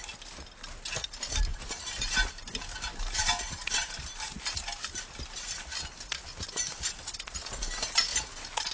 horse steps and chain
Close up of loud horse steps on a forest soil, the a few steps on a road. Rattling of metalic chains.
Frane, jan 2023.
recorded with Shoeps CMC6 MK41
recorded on Sounddevice mixpre6